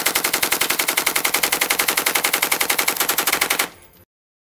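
M249 SAW light machine gun firing one long continuous automatic burst, about a dozen shots a second, stopping about four seconds in with a brief fading tail.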